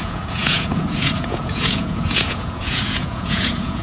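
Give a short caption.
Loose, dry soil being scraped and brushed away with a small trowel and fingers.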